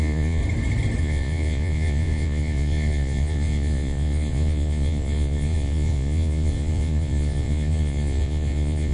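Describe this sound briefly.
Car engines idling together, a steady low rumble with no revving.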